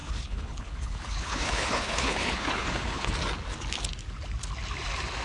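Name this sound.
ocean waves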